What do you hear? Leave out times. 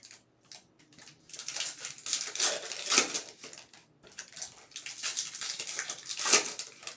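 Foil wrappers of baseball card packs crinkling and tearing as the packs are opened by hand, with the cards handled and sorted.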